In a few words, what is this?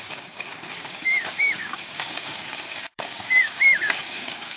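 bird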